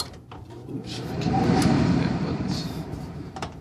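Handling noise from the phone being moved and set down: a knock right at the start, then a rough rubbing and sliding that swells and fades over the next few seconds, with a few small clicks.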